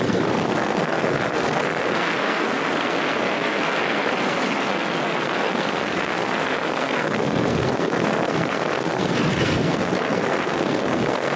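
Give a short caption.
Steady rush of wind on the microphone mixed with road and motor noise, travelling at highway speed, about 75 mph.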